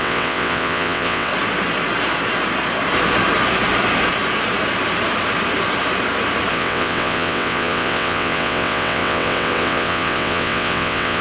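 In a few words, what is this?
metal lathe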